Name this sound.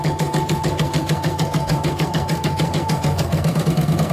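embroidery machine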